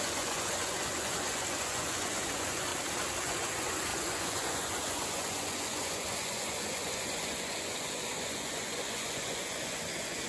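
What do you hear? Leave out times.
Creek water rushing and cascading over rocks close to the microphone.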